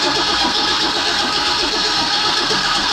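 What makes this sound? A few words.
car engine starter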